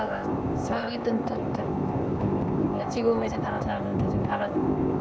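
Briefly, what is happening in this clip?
Steady road and engine noise inside a moving van's cabin, a constant low rumble under a woman's speech.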